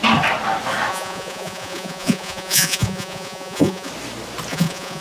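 A few scattered knocks and wet slaps as a gutted shark carcass is handled on a cutting board, the sharpest knock just under three and a half seconds in.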